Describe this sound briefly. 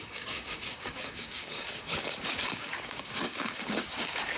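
Utility knife blade sawing through a soil-filled black plastic nursery bag to cut its bottom off, an irregular run of short scraping and crinkling strokes.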